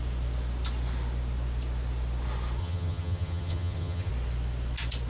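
Computer mouse clicking: a few sparse, sharp single clicks, then a quick double click about four and a half seconds in, the loudest of them, over a low steady electrical hum.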